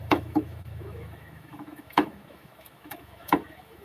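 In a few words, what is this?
clicks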